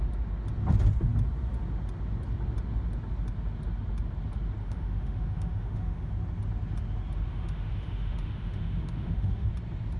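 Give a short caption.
Steady low rumble of a car on the move, heard from inside the cabin: engine and tyre noise on wet, slushy road.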